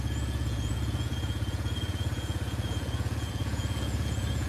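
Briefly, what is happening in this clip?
Quad bike (ATV) engine running as the bike rides along a paved street.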